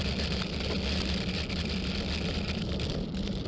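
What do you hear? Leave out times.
Loud, steady rushing wind and road noise of a fast downhill run on the Auris descent, with a low rumble underneath.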